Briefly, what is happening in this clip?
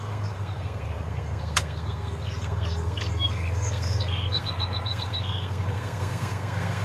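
Small birds chirping.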